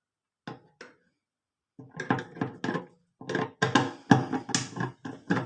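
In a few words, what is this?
screwdriver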